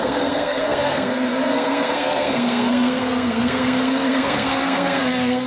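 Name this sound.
rally car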